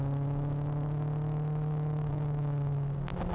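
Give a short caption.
Motorcycle engine running steadily while riding, its pitch stepping down and up several times with gear changes and throttle.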